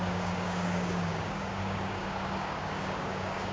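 A steady low engine hum over a noisy outdoor background. Its pitch steps up slightly about a second in.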